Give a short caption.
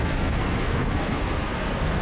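Wind rushing over the microphone of a camera flown under a paraglider wing.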